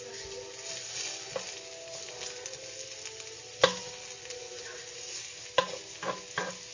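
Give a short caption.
Whole garlic cloves sizzling in hot oil in a cast-iron skillet while a wooden spoon stirs them, knocking and scraping against the pan.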